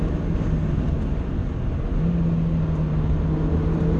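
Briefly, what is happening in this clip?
Vauxhall VX220 Turbo's turbocharged 2.0-litre four-cylinder engine heard from inside the cabin while lapping a circuit, over steady road and wind rumble.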